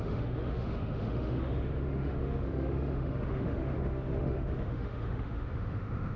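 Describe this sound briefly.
Motorcycle engine running at road speed with wind and road noise; its note swells and drops back several times as the throttle is opened and eased.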